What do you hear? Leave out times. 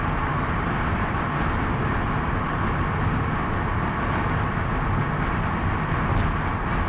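Cabin noise of a Honda S2000 at high road speed: steady wind and tyre noise with the engine running underneath, as the car slows from high speed.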